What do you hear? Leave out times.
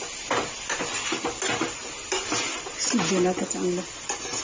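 Metal potato masher pounding softened vegetables in a kadai on the flame.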